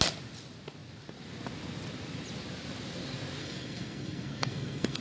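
Cricket bat striking a hard ball with a sharp crack shortly after the start, a few lighter knocks in between, and another sharp crack near the end, over steady wind noise on the microphone.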